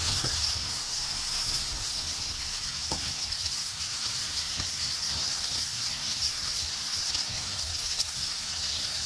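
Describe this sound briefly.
Chopped onion, tomato and green chillies sizzling steadily in hot oil in a kadai, with a wooden spatula stirring and scraping and scattered light clicks against the pan.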